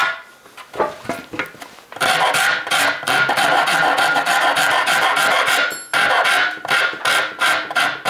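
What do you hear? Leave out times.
A carving gouge cutting small chips from a hackberry bow stave in quick clusters of short strokes.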